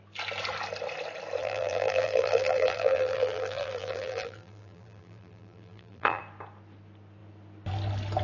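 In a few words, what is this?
pouring water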